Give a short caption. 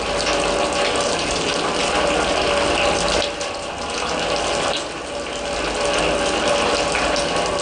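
Rain falling on a steel drum: a dense, steady patter of drops on the metal, with a steady ring from the drum under the hiss of the rain.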